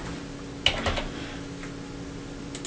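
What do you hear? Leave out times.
Computer keyboard keys tapped in a few short, scattered bursts, faint, over a steady low hum.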